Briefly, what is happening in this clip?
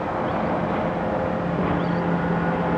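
Motorboat engine running with a steady hum at a distance across the water. A few faint, short, high chirps sound over it.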